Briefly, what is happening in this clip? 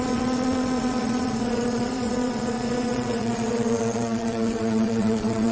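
DJI Mavic Pro quadcopter's propellers and motors running close to the microphone: a loud, steady buzzing hum.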